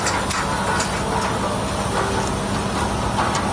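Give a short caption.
Tape-roll feeding system of an automatic shrink-sleeve wrapping machine running: a steady motor hum under the clatter of rolls of tape on the stainless steel rotary feeding table and conveyor, with scattered sharp knocks as rolls bump together.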